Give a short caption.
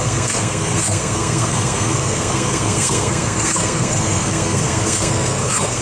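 Kitchen knife chopping green onions on a wooden cutting board.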